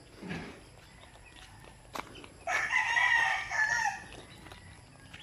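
A rooster crowing once, a single call of about a second and a half starting a little past halfway through.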